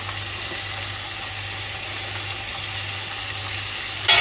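Lardons and sliced onions sizzling quietly in a nonstick frying pan, over a low steady hum. Near the end, a short loud metallic clatter as a metal teaspoon is set down on the stovetop grill plate.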